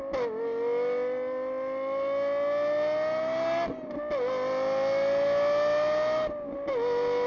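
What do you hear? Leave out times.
Lexus LFA's 4.8-litre V10 accelerating hard through the gears. It cuts in abruptly, its note climbs steadily in each gear and dips sharply at three quick upshifts, going from first up to fourth.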